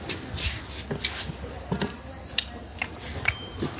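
A mare chewing fodder at a manger: soft, irregular crunches and clicks, a few each second.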